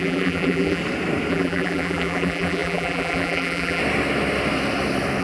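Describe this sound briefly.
Distant diesel locomotive running steadily as it approaches slowly, its rumble mixed with wind noise on the microphone and a few faint ticks.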